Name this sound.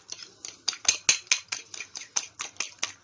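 egg whisking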